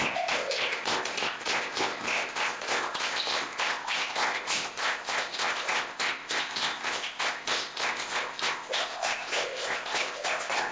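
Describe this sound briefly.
Many hands clapping continuously, a dense patter of claps, with a few faint voices calling out now and then.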